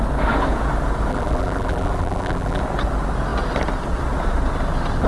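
Steady low rumble of a truck driving at road speed, heard from inside the cab through a dashcam microphone, with a few short light clicks.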